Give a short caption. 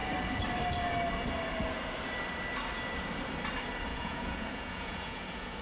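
Virgin Trains Class 390 Pendolino electric multiple unit running slowly past over the station pointwork.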